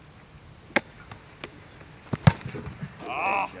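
A football being punted: the foot strikes the ball in one sharp thud about two and a half seconds in, the loudest sound, after a couple of lighter taps. A man's short call follows.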